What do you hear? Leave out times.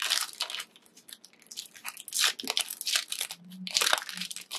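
Crinkly plastic sticker packet being picked at and worked open by hand: irregular crackling and crunching of the wrapper, in short scratchy bursts.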